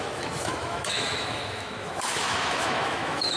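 Sharp badminton racket-and-shuttle hits with sneaker squeaks on a sports hall floor, echoing in the large hall. The loudest hit comes about two seconds in, and short high squeaks come just before and near the end.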